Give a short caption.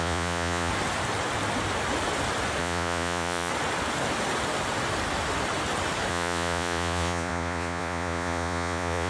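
Shallow river rushing over rocks, a steady hiss of flowing water.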